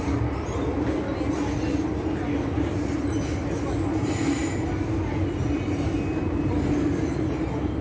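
MTR M-Train metro car running through a tunnel, heard from inside the carriage: a steady rumble of wheels on rail with a constant low hum.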